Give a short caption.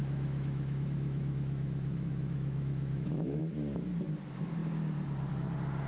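Ford Focus engine idling through an aftermarket Mongoose exhaust with OBX headers and a de-cat pipe (catalytic converter removed), revved in short throttle blips several times, the pitch rising and falling back to idle each time.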